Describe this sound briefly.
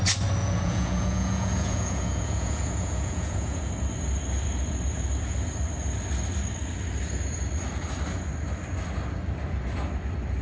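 Norfolk Southern diesel locomotive passing close at slow speed, its engine a steady low drone.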